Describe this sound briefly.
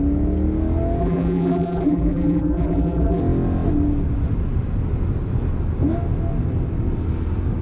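BMW E92 M3's naturally aspirated 4.0-litre V8 heard from inside the cabin while driving.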